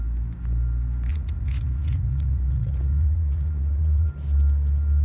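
Low, uneven rumble with a few faint scattered clicks, from a hand-held phone microphone carried while walking.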